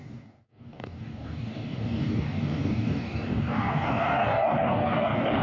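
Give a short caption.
An airplane passing.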